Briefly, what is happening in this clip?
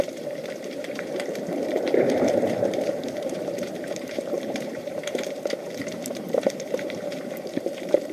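Underwater ambience picked up through an action camera's waterproof housing: a steady muffled rush with scattered crackling clicks.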